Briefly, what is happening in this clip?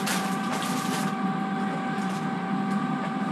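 Air fryer running, a steady whirring hum with a few held tones.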